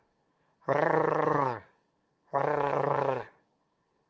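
A man imitating a cicada chorus with his voice: long, rough rolled-R trills, each about a second long with short silent gaps between. One trill ends just at the start, and two more follow.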